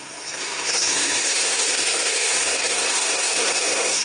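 Power drill with a quarter-inch bit boring a pilot hole through a wooden rocker into the chair leg for a locking pin. The motor starts about a second in and runs steadily with a high whine.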